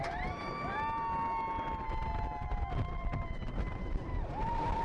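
Riders on a roller coaster screaming and whooping, several long overlapping cries rising and falling, over the steady rumble and wind noise of the moving train.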